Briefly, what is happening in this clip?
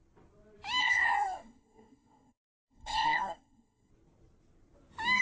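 A kitten meowing over and over.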